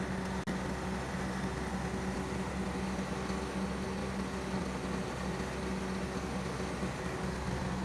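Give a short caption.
Caterpillar D6 bulldozer's Cat 3306 six-cylinder diesel engine running steadily.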